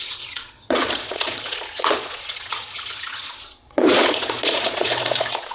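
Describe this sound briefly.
A crumbling charcoal bar being broken and rubbed apart by hand into a basin of water: gritty crackling and rubbing mixed with splashing and sloshing.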